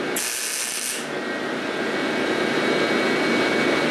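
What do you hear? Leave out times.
MIG welder tack-welding two steel scooter frames together: two bursts of high hiss.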